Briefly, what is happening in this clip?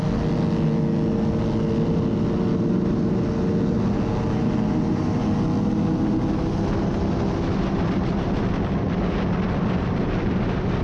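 Sport motorcycle engine running steadily in sixth gear at highway cruising speed, with a strong rush of wind over the microphone.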